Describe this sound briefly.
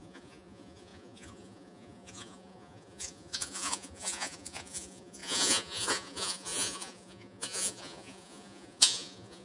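Close-up eating of chicken wings.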